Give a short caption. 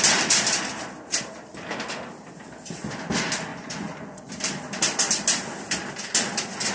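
A corrugated roofing sheet scraping and rattling against a wooden pole frame as it is slid and pushed into place. It comes as a series of irregular scrapes and knocks.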